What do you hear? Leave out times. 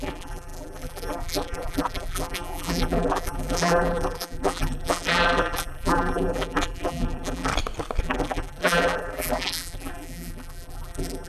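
Close-up chewing and biting of spice-coated sausages on skewers: a steady run of wet mouth clicks and crunches.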